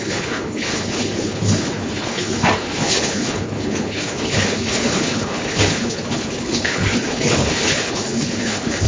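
Water spraying steadily from a hand-held sprayer hose into a dog's long curly coat and splashing into a grooming tub, as the coat is wetted down for a bath. A few sharper splashes stand out now and then.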